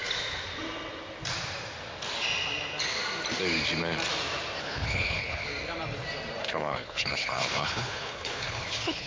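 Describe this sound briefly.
Echoing sports-hall ambience during badminton play: scattered sharp hits of rackets on shuttlecocks from the courts, mixed with voices around the hall.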